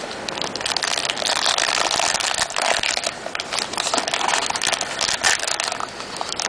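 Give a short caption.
Foil trading-card pack wrapper being handled and opened, crinkling. It starts with scattered light clicks.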